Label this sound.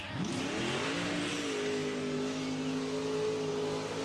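truck engine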